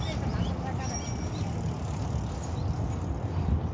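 Outdoor city-park ambience dominated by a steady low rumble, with faint voices of passers-by and a few thin bird chirps near the start.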